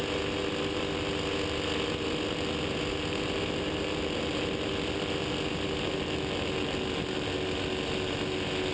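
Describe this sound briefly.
Paramotor engine and propeller running steadily in flight, heard close up from the pilot's seat as an even hum over a rush of noise.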